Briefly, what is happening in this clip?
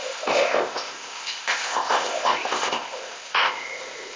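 Scattered light clicks and knocks of a teaspoon and spice containers being handled while spices are measured out into a plastic mixing bowl.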